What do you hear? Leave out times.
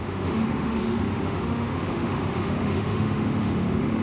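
A large engine running steadily with an even, low hum.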